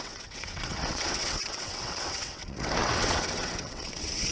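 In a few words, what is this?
skis on snow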